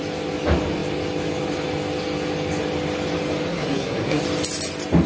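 Steel kitchen bowls handled on a stone counter: a light knock about a second in, then a brief clatter and a dull knock near the end, over a steady low hum.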